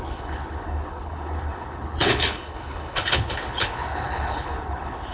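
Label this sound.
air rifle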